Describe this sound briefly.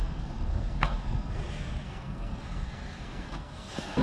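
Low wind and road rumble from a bicycle ride through city streets, dying away steadily as the bike slows to a stop.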